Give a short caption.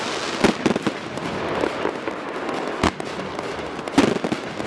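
Consumer firework cakes firing, among them a 168-shot compound cake and a 49-shot fan cake: a continuous crackle and fizz of bursting stars.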